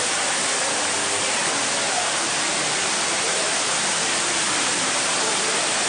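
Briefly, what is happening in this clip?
Large indoor sculpture fountain running, its water jets splashing steadily into the basin as an even rushing noise.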